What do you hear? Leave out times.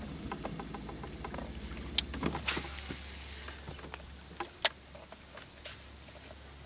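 Small irregular clicks and knocks from a fishing rod and reel being worked during a topwater frog retrieve.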